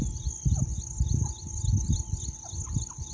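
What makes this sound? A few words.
insects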